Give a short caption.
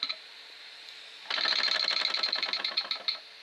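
Mamod model steam traction engine's single oscillating cylinder chuffing in rapid strokes as the flywheel is flicked by hand.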